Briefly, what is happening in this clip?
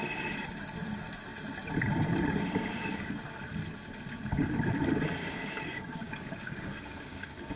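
Scuba diver breathing through a regulator underwater.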